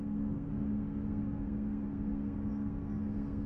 Maribor, Einspielerjeva, flour mill - silo resonances
the various drones created by the machinery of the flour mill interfere at certain spots, in manifold pattern, audible all over the place.
(SD702, DPA4060)
Maribor, Slovenia, 29 May 2012